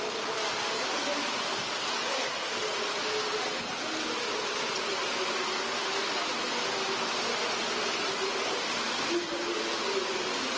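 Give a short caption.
Steady rushing noise of a Boeing 787-9's jet engines at low taxi power, mixed with rain.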